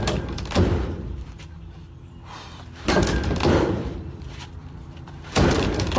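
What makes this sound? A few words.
baseball bat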